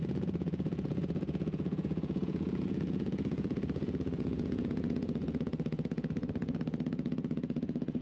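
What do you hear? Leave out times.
Sport ATV engine idling steadily, with a fast, even beat.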